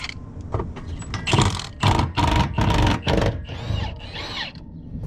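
Cordless impact wrench run in several short bursts against a fastener on the exhaust under the car.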